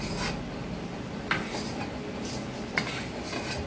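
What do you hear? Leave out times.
A spatula scraping round the inside of a kadai (wok), pushing the last of the curry masala out into a steel bowl: irregular scrapes with scattered sharp clinks of the spatula against the pan.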